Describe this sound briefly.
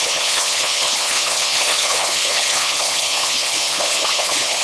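Backyard pond waterfall and rock stream running steadily, with water spilling over a flat stone lip and down the stacked rocks.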